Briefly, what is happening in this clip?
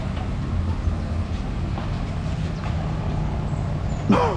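Outdoor street ambience with a steady low rumble.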